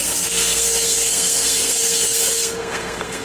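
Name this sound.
faucet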